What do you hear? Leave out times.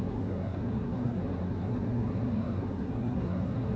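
Han River cruise boat's engine running steadily, heard on board as a constant low rumble with a steady hum.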